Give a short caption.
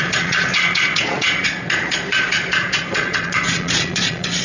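Slag being scraped off fresh stick (arc) welds on steel with a hand tool.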